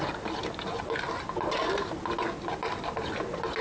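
A spoon stirring thick cooked pea mash in a stainless steel pot, clinking and scraping against the pot's sides in irregular strokes, two or three a second.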